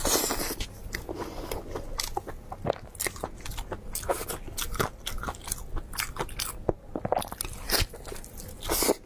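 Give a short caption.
Close-miked biting and chewing of crispy fried balls with a meat filling: many irregular crunches one after another, mixed with chewing.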